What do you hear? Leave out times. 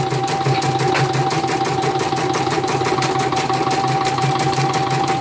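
CNY E900 computerised embroidery machine stitching a design: a steady, rapid needle clatter, on a test run after its power supply was replaced.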